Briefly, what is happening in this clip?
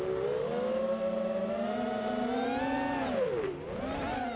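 Electric motors and propellers of an FPV quadcopter whining as it flies, heard from the onboard camera.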